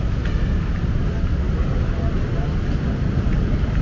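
Steady rumble of city street traffic mixed with wind buffeting the camera microphone, heaviest in the low end.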